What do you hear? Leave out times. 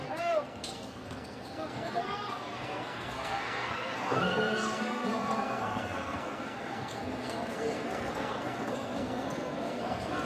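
Basketball game in a crowded indoor gym: a ball being dribbled on the hardwood court over steady crowd chatter and shouts, with a few short squeals typical of sneakers on the floor.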